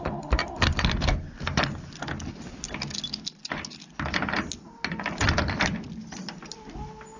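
Hardware on a chicken coop being handled: a busy run of sharp clicks, knocks and rattles at irregular spacing.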